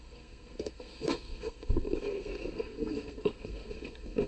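A knife slitting the packing tape on a small cardboard mailer box, then the box being handled and opened. There is cardboard scraping and rustling, with a few sharp clicks; the loudest comes a little over a second in.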